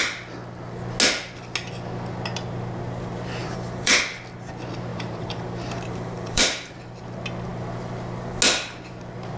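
Hand hammer striking a hot chisel on a red-hot steel horseshoe over the anvil, cutting through the hot metal. There are five sharp metallic blows, irregularly spaced one to two and a half seconds apart, each with a short ring, over a faint steady low hum.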